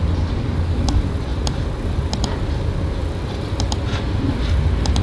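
Computer mouse clicking: a handful of short, sharp clicks, several in quick pairs, over a faint low hum.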